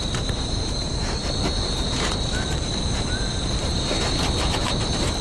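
Night insects calling in a steady, high-pitched chorus, with scattered faint clicks and crackles.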